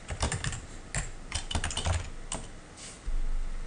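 Computer keyboard being typed on, a run of separate keystrokes entering a web address. A short low rumble follows near the end.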